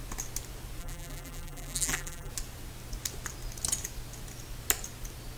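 Scattered, irregular clicks of a computer mouse and keyboard being worked, over a faint steady low hum.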